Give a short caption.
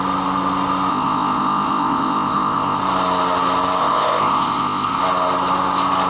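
Small gas-engined, belt-driven PowerKing PK0915 wood chipper running steadily at speed.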